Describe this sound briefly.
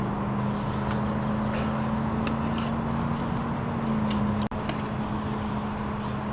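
A steady low engine hum, like a motor idling, over outdoor background noise.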